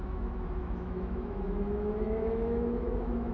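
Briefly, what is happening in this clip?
Steady low background rumble with a few faint held tones.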